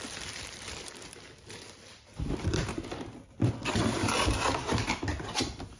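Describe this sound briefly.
Packaging being handled: a plastic-wrapped part crinkling and a cardboard box being moved.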